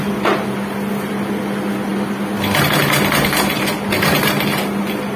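Sewing machine stitching in short bursts, its needle clattering rapidly as gathers are sewn into a skirt cloth. One burst comes at the start, then two more about two and a half and four seconds in, with a steady low hum underneath.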